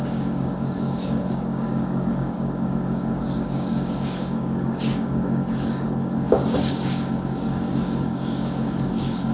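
A steady low hum, with one faint click about six seconds in.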